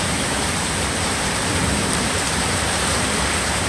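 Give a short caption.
Steady hiss of rain.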